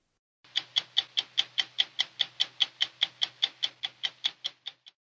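A watch ticking fast and evenly, about five ticks a second, over a faint low hum. It starts just under half a second in and stops about four and a half seconds in.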